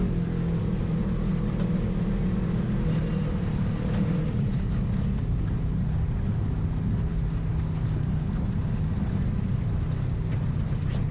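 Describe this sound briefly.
Off-road vehicle's engine running steadily under load, a continuous low rumble with a steady hum, heard through a hood-mounted camera.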